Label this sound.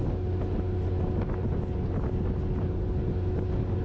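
outboard motor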